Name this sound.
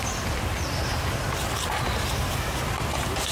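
clicks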